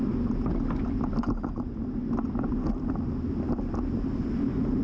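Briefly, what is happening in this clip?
Steady wind and road rumble on a bicycle-mounted camera's microphone while riding, with frequent small clattering knocks from bumps in the riding surface.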